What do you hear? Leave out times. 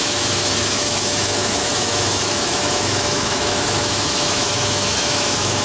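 JET 22-44 OSC oscillating drum sander running with a steady motor hum, with a ziricote board feeding through under the sanding drum.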